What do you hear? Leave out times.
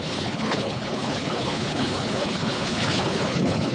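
Water splashing and churning as a hooked yellowfin tuna thrashes at the surface beside a boat's hull, over a steady rush of water and wind on the microphone.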